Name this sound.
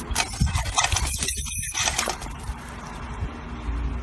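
dog water fountain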